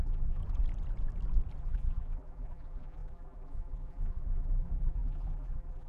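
Wind gusting on the microphone in a low rumble that eases for a couple of seconds midway, with small waves lapping and splashing at a pebbly lake shore.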